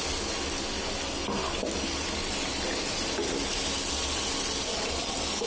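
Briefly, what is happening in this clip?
Water pouring from a steel vessel into a frying pan of raw banana slices and masala.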